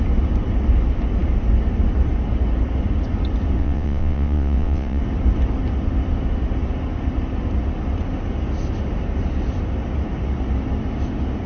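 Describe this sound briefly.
Steady low rumble of a car driving slowly, heard from inside the cabin, with a faint engine hum and a few light clicks.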